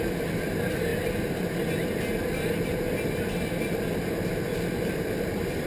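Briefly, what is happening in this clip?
Steady rush of air in an indoor skydiving wind tunnel's flight chamber, with a constant low hum underneath.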